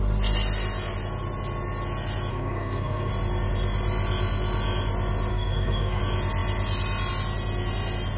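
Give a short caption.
8-inch bench grinder running with a non-woven polishing mop: a steady motor hum under the hiss of a metal armour piece being polished on the mop.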